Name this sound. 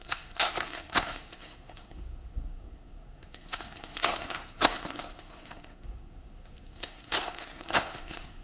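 foil wrapper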